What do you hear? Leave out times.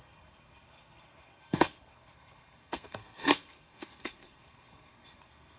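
Plastic VHS clamshell case being handled and opened: irregular sharp clicks and taps as the case and cassette are moved.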